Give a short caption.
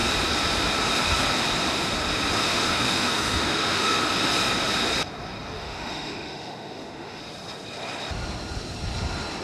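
F-35B's Pratt & Whitney F135 jet engine running with a steady high whine made of several held tones.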